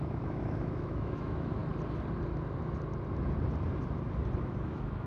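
Steady engine and road noise from a motor vehicle driving along a street at an even pace.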